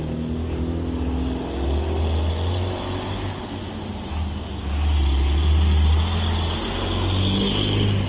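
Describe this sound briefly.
Road traffic: heavy cargo trucks and cars passing close by, their engines rumbling low with the engine note stepping up and down.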